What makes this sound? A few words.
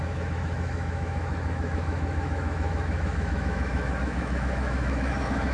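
diesel locomotive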